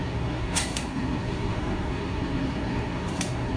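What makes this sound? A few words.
gunshot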